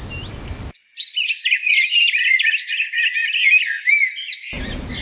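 Small songbirds chirping and warbling in quick, varied phrases, several calls overlapping.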